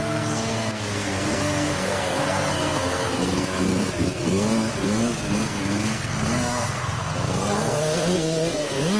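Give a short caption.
Small two-stroke youth KTM dirt bikes running on a motocross track, their high buzzing engines revving up and dropping back again and again through gear changes and jumps, with more than one bike heard at once.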